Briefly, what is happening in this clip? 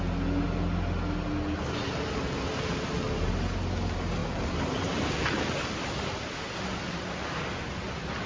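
Dump-body garbage truck's engine running high while the body tips, with a slowly rising drone.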